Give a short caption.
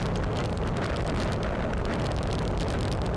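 Wind buffeting the microphone of a camera on a road bicycle moving at racing speed: a loud, steady rush with no let-up.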